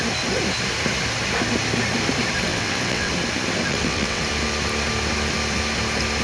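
Desktop FDM 3D printer running mid-print: its stepper motors whir in tones that shift as the print head and bed move, over a steady fan noise.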